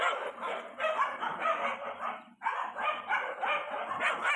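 Several kennel dogs barking at once, the barks overlapping into a continuous din that stops for a moment about two and a half seconds in and then starts again.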